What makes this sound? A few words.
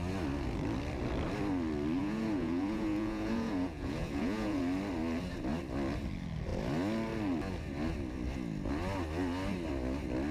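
dirt bike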